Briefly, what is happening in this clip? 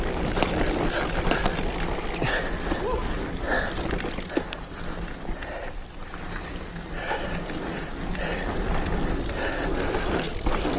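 Mountain bike ridden along a packed-dirt singletrack: a steady rush of tyre and riding noise with frequent small clicks and rattles from the bike.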